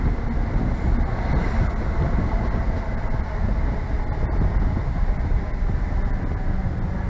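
A diesel train's engine idling at a station stop, a steady low rumble.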